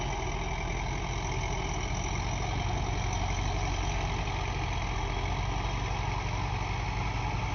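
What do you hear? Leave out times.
Diesel tractor engine running steadily under load while pulling a rotavator (rotary tiller) through dry soil.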